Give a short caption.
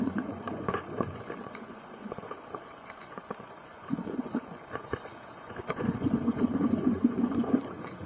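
Scuba diver breathing through a regulator underwater: a short hiss on each inhale.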